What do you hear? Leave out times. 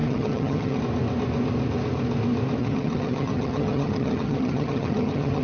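Steady mechanical hum at an even level, with a few faint clicks.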